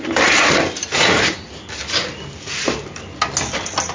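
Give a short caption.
Handling noise from battery leads and clips being moved about.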